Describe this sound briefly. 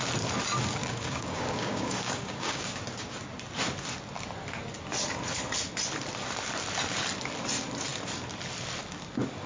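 Plastic courier bag and bubble wrap crinkling and rustling as wrapped tools are pulled out and handled, with scattered sharp crackles.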